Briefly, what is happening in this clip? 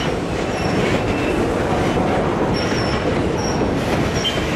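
Freight train boxcars rolling past close by: the steady rumble and clatter of steel wheels over the rails. High wheel squeals come and go.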